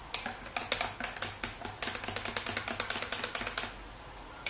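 A spoon clinking rapidly against the inside of a cup while stirring instant chocolate drink powder into water to dissolve it, at about seven or eight clinks a second. The stirring stops just before four seconds in, with a couple of single clinks near the end.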